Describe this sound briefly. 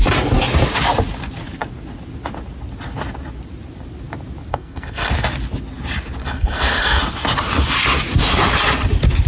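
Irregular scraping and rustling of thick cotton printmaking paper and waxed linen thread as a hand-sewn sketchbook block is handled and its kettle stitches are tugged tight.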